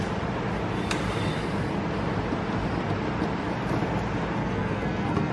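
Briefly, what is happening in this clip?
A steady low hum runs throughout.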